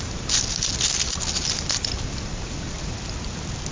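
Dry leaves and gravel rustling and crackling as fingers poke through the leaf litter. The crackles come in a short cluster during the first two seconds, over a steady background hiss.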